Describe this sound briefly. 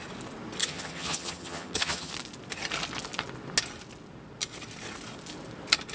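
A hand tool striking and scraping into a bed of river gravel.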